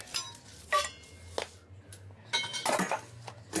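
Metal parts knocking together: a string of sharp clinks and clanks, some ringing briefly, with a quick cluster of them about three seconds in.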